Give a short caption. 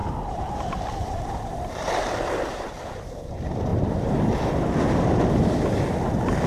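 Wind rushing and buffeting the microphone of a skier's action camera during a downhill run, possibly mixed with skis sliding on snow.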